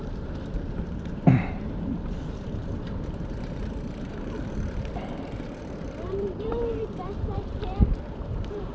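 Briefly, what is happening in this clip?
Steady rush of wind over the microphone and bicycle tyres rolling on a paved path while riding.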